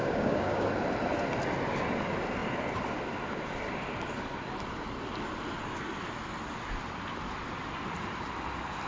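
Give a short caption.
Tram running along the track.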